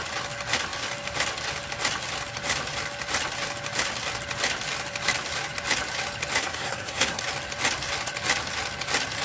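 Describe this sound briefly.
Brother motorised garter carriage travelling across a knitting machine's needle bed: a small motor running steadily with rapid, even clicking as it works the needles one by one, knitting a one-by-one ribbed cuff.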